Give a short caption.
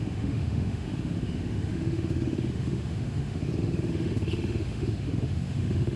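Dense road traffic, mostly motorcycles with some cars, crossing a railway level crossing: a steady low rumble of many small engines running and pulling away together.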